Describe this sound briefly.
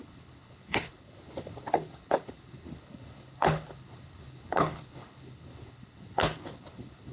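Bubbles of a silicone pop-it fidget toy pressed one at a time by a finger, each giving a sharp pop.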